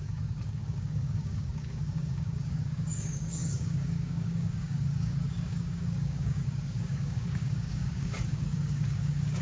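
Steady low engine-like rumble, with two brief high-pitched chirps about three seconds in.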